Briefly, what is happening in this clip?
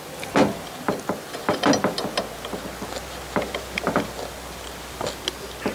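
Steel rotisserie spit and spit forks clicking and knocking irregularly, metal on metal and against a wooden cutting board, as the forks are pushed in and fixed to hold a goose on the spit.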